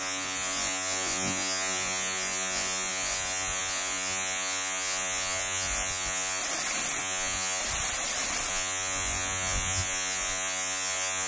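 Small waterfall splashing steadily into a rocky mountain stream: a constant, even rush of water with a strong high hiss.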